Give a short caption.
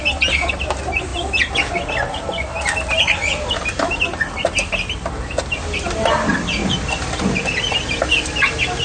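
A flock of young chickens peeping constantly in short high calls while they feed, with many sharp taps of beaks pecking at the feeder trough.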